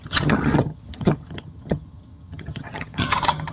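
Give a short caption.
An irregular series of small sharp clicks, taps and short scrapes from a camera body and lens being handled: the lens with its chipped bayonet adapter going onto the camera and its controls being worked.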